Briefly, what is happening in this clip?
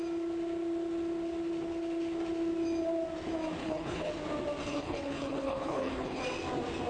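Škoda 15Tr articulated trolleybus heard from inside while moving: the electric traction drive whines over a steady rumble of road and body noise.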